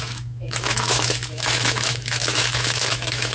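Plastic packaging crinkling as it is handled. It is soft at first and grows busier and more continuous from about half a second in.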